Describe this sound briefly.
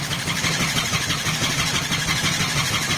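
Homemade air pump running: a 12 V, 300 rpm DC gear motor whirring steadily as it drives a syringe plunger back and forth through a wire crank, giving a fast, even pulsing. It is pumping air into a balloon.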